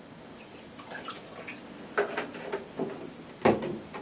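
Flax milk pouring from a carton into a jar, then a few light knocks and a thump near the end as the carton is set down on the table.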